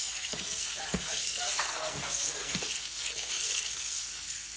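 Kitchen tap running onto seaweed in a plastic colander in a stainless steel sink while hands rub and squeeze the strands, rinsing off their slime. A steady splashing hiss, with a few sharper knocks from the handling, the loudest about a second in.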